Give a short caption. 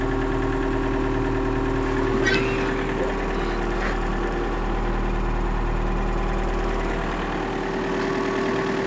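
Komatsu PC50MR-2 mini excavator's diesel engine idling steadily, with two short sharp clicks.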